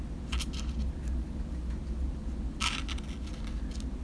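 Small die-cut cardstock pieces handled with fingertips on a craft mat: a couple of short, light clicks and rustles, about half a second in and again near three seconds.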